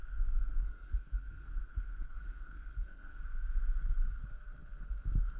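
Wind buffeting the microphone of a camera moving fast down a snowy ski run behind mountain bikers, heard as an uneven low rumble with scattered low thumps, over a steady high-pitched tone.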